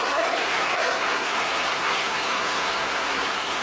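Audience applauding steadily, with a brief cheer in the first second.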